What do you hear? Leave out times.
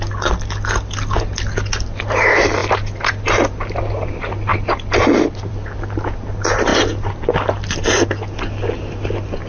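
Close-up eating sounds: a person biting and chewing soft, glossy braised pork intestine, with many irregular wet mouth clicks, over a steady low hum.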